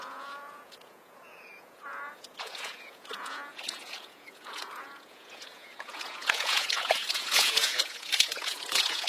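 A hooked brown trout thrashing in shallow stream water as it is landed by hand: a burst of loud splashing and sloshing starts about six seconds in and lasts some three seconds.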